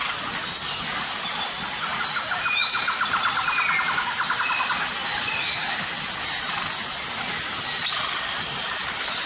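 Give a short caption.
Outdoor nature ambience.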